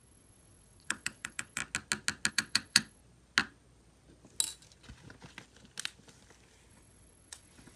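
A metal spoon tapping on a plastic mixing tub to shake gold mica powder off it. First comes a quick run of about a dozen taps, about seven a second, then a few single clicks spaced out.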